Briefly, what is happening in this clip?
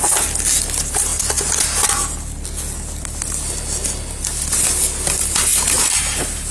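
Rustling, scraping and irregular clicks and knocks of a body-worn camera rubbing against the wearer's uniform as he moves about, over a steady low hum.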